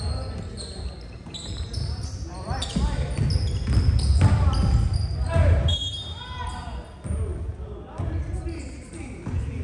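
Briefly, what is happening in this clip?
Basketball game sounds in an echoing gym: a basketball bouncing on the hardwood floor, sneakers squeaking and players shouting.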